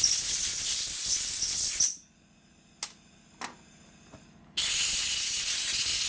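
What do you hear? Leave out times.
Compressed-air blow gun blowing rust residue out of nitrous oxide transfer pump parts.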